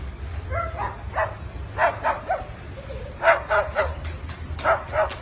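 White cockatoo mimicking a dog, giving short bark-like yaps in quick groups of two or three, about a dozen in all.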